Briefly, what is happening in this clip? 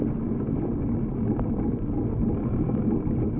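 Wind buffeting the microphone over the rumble of a bicycle rolling fast along a rough, partly snowy dirt trail, with a few sharp knocks and rattles as the bike jolts.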